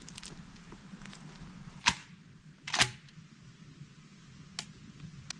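Two loud, sharp knocks a little under a second apart, the second slightly longer, followed by a few faint clicks over a low steady background.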